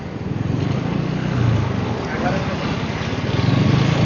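A vehicle's engine running steadily at road speed, with road and wind noise.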